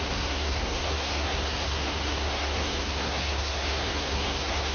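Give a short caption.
A steady, even hiss with a low hum underneath, unchanging throughout, with no distinct calls or knocks.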